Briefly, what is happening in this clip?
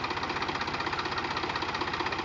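Sonalika DI 35 tractor's three-cylinder diesel engine running steadily with a knocking beat, working against a heavy sand-loaded trailer with its rear wheel dug into soft sand.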